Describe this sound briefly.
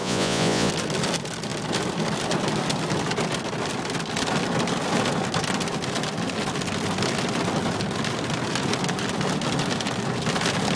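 Hailstorm heard from inside a car's cabin: heavy rain and hail pelting the roof and windshield in a dense, steady patter of countless small hits.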